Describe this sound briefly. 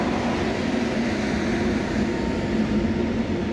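Freight train behind two ÖBB electric locomotives passing close by, a long line of open freight wagons rolling past with the steady clatter of wheels on the rails.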